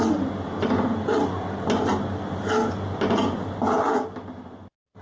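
A spatula scraping and stirring dry gram flour (besan) as it roasts in a kadhai, a scrape about every half second. The sound cuts out completely for a moment near the end.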